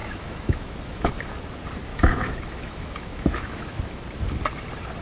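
Paddling an Itiwit x500 inflatable kayak: short splashes and knocks of the paddle blades dipping into the water, about seven strokes at a steady paddling rhythm, over a faint steady wash of water.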